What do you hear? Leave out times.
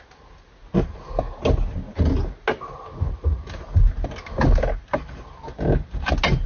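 Factory head unit's metal case being wiggled out of the plastic dash opening.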